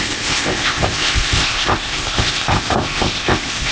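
Ground beef sizzling in a frying pan while a spatula stirs and breaks it up, scraping the pan, with a few sharp knocks of the spatula against the pan in the second half.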